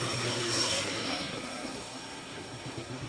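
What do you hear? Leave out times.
Passenger carriages and wagons rolling past with wheels clattering over the rail joints.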